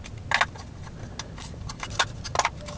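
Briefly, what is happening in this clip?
A handful of sharp, irregular plastic clicks from a car window switch being handled and fitted together.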